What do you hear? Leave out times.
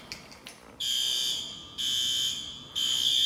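System Sensor SpectrAlert Advance fire alarm horns sounding the temporal-three evacuation signal.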